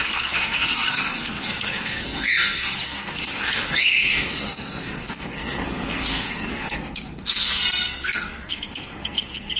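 Young cockatiel chicks calling, a few short calls, the loudest about four seconds in, with scattered small clicks and taps in the last few seconds.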